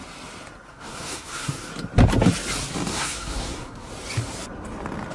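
Rustling of someone moving out of the car's seat, then the door of a 2014 Opel Antara shutting with a heavy double thud about two seconds in.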